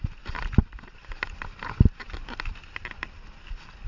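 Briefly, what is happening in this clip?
Cross-country mountain bike ridden over rough ground: frequent sharp knocks and rattles over a steady rumble of tyres and wind.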